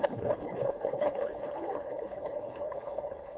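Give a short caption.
Underwater pool ambience during an underwater hockey game: a steady muffled hum and water churn, with many sharp clicks and knocks from hockey sticks and the puck striking the tiled pool floor.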